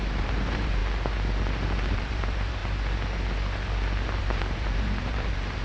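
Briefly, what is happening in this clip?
Steady crackling hiss and low hum of an old optical film soundtrack with no dialogue.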